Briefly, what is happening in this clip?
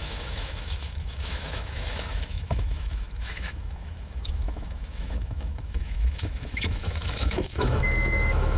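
Rustling and clicking of handling inside a parked car.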